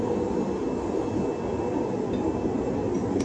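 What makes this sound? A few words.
power press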